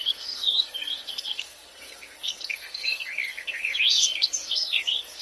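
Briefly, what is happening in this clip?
Birdsong: high chirps and short twittering phrases.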